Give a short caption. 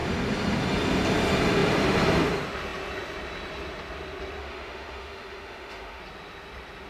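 Two coupled SBB electric locomotives running light, with no train behind them, passing on the rails.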